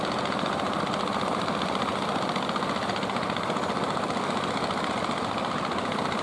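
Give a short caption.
Fishing boat engine running steadily at an even pace, a constant drone with a steady low hum.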